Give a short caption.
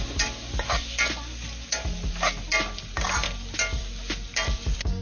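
Food sizzling in a hot metal wok while a metal spatula stirs it, with frequent clicks and scrapes of the spatula against the wok.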